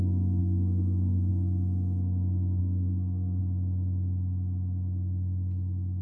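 A gong ringing on from a single stroke: a deep, steady hum with several higher overtones, slowly fading.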